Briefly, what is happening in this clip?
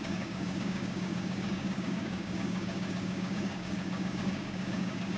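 1962 Ford F-100's inline-six engine idling steadily.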